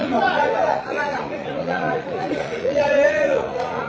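Men's voices talking over one another: crowd chatter.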